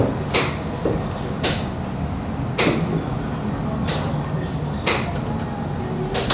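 Sharp, crisp taps, roughly one a second and sometimes two close together, over a low steady hum.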